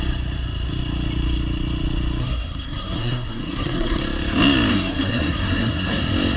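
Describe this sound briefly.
Dirt bike engine running as the bike is ridden, the revs rising and falling.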